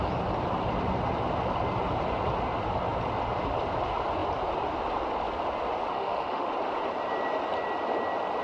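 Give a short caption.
River water rushing over a shallow, rocky riffle: a steady rush of flowing water.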